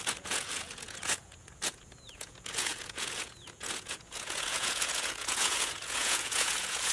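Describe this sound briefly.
Plastic bag crinkling and rustling as it is handled.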